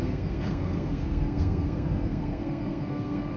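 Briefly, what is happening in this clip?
Movilift passenger lift car travelling in its shaft.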